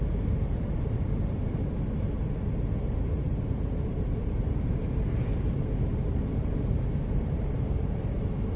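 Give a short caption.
Steady low engine and road rumble heard inside a truck cab on the move.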